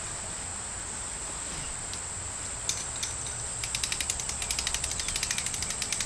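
Patio umbrella's crank-lift mechanism ratcheting as the handle is turned to open the canopy: a few scattered clicks, then a fast, steady run of clicks from about halfway through.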